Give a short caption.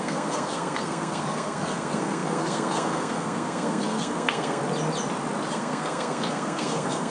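Small birds chirping again and again in short high notes over a steady outdoor hiss.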